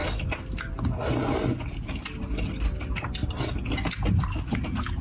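Close-miked eating sounds of spicy saucy noodles: wooden chopsticks stirring in the bowl, a short wet slurp about a second in, then chewing with many small wet smacks and clicks.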